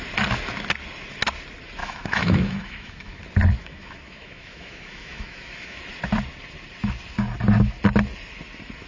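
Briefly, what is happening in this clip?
Seawater surging and splashing where molten lava pours into the ocean, over a steady rushing noise.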